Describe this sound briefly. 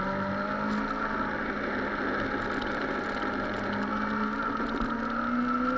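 Suzuki sport motorcycle's engine running under way, heard from a camera mounted on the bike, its note slowly rising and falling with the throttle through the bends.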